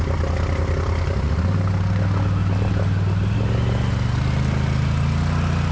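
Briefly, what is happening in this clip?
Can-Am Outlander 1000 ATV's V-twin engine running under way.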